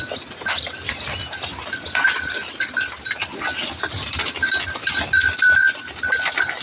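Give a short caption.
A mixed herd of sheep and goats on the move, bleating, with the patter of many hooves on a gravel track.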